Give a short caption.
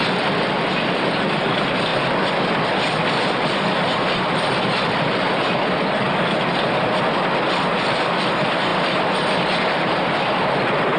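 Moving freight train: a steady rolling clatter of wheels on rails.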